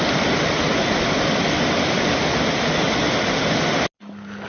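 Steady, even rushing of running water, as from a mountain stream or cascade, cutting off suddenly about four seconds in.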